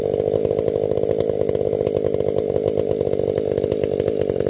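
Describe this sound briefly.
Stihl 500i two-stroke chainsaw cutting into a standing tamarack.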